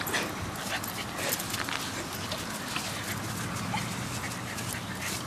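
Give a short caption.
A dog whimpering softly now and then, with faint rustling and small clicks.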